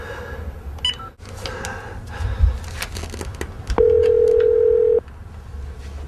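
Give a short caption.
Cordless phone being picked up and dialled: soft handling clicks and two short keypad beeps.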